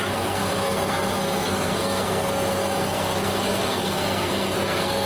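Engine of heavy construction machinery running steadily at a harbour worksite, a continuous low hum.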